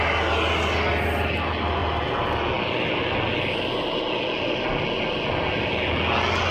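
A truck's engine and road noise heard inside the cab while driving, a steady hum. The deep low note drops away about two seconds in and comes back near the end.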